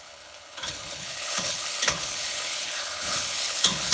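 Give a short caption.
Chopped onions frying in oil in a stainless steel saucepan, nearly done.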